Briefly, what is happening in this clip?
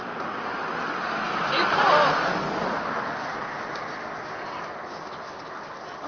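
Street traffic.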